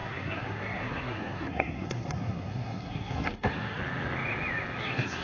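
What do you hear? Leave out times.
Small birds chirping over a steady low outdoor rumble, with two sharp clicks where the recording cuts.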